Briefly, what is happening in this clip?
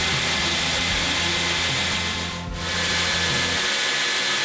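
Homemade belt grinder running: its three-phase electric motor hums and the abrasive belt hisses steadily as a workpiece is pressed against it.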